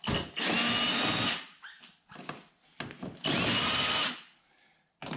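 Cordless drill/driver backing 7 mm screws out of the underside of a car's front bumper. The motor runs twice, about a second each time, and its whine rises briefly as it spins up. A few light clicks come between the runs.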